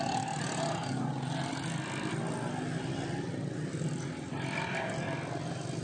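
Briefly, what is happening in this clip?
Small motorcycle engine running steadily while riding, with the noise of busy street traffic around it.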